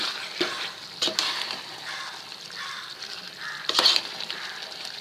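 Perforated steel spatula stirring chicken liver and gizzard with masala paste in a sizzling pot, with a few sharp scrapes and knocks of metal on the pot, the loudest about three and a half seconds in.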